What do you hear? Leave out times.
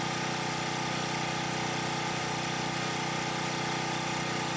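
Husky 1850 W portable generator's small OHV engine running steadily at an even pitch on natural gas, fed through a hose into the bottom of the carburetor with the main jet removed.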